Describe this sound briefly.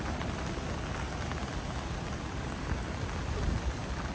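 Heavy rain falling steadily, drops pattering on puddles and wet asphalt.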